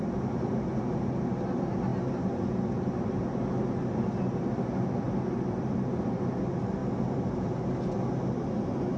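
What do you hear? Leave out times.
Steady, loud drone of a vehicle in motion: a low engine hum under a constant rushing noise, unchanging throughout.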